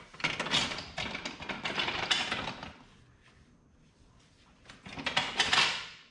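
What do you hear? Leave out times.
Metal parts knocking and clinking while a motorcycle rear wheel is handled and positioned in the swingarm.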